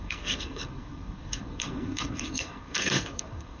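Scissors snipping through thin craft string: a few short, faint clicks, with the loudest snip about three seconds in.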